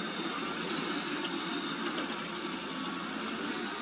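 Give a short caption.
Shacman dump truck's diesel engine running steadily as the truck pulls away loaded with soil.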